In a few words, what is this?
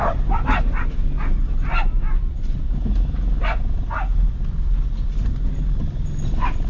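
dog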